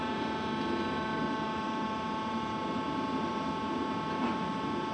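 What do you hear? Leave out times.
Worm screen centrifuge running at speed on its test run, with freshly fitted main drive and gearbox bearings. It gives a steady whine of several held tones over a constant rumble.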